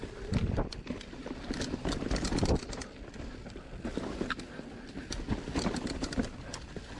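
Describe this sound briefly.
Electric mountain bike riding fast down a leaf-covered forest dirt trail: tyres on dirt and leaves, with frequent rattling and clattering knocks from the bike over bumps and roots. A constant low rumble of wind noise on the microphone runs underneath.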